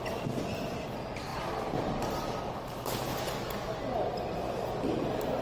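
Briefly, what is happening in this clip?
Badminton rackets hitting shuttlecocks in rallies on several courts: sharp, irregular smacks, some close and loud, over the steady chatter of many voices in a large hall.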